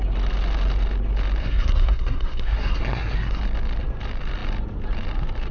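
Car driving on a wet, slushy road, recorded by a dashcam inside the cabin: steady, loud engine and tyre noise with a deep rumble.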